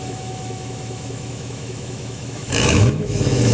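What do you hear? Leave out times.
2007 Chevrolet TrailBlazer SS's 6.0-litre LS2 V8 idling steadily through a Corsa Touring cat-back exhaust.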